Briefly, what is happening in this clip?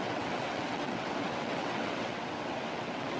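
Gullfoss waterfall on the Hvítá river: a steady rush of heavy falling and churning water.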